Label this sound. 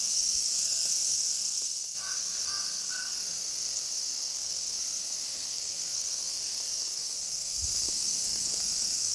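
cicada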